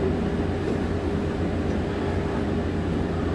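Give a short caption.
A 189 series electric train running, heard from inside the passenger car: a steady rumble with a constant hum.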